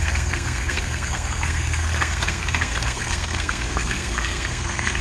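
Hotpoint microwave oven running with a steady low hum, while the iPhone 6 cooking inside crackles with scattered small snaps as it burns and sparks.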